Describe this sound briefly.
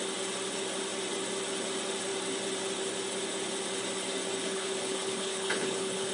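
Metal lathe turning the outside diameter of a steel hub with a carbide insert tool, running steadily.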